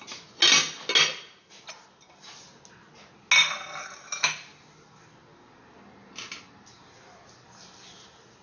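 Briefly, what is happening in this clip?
Glass casserole dish and its glass lid being handled on a kitchen counter: four short bursts of clinks and knocks, glass on glass and on the countertop, one of them ringing briefly as the lid is set down.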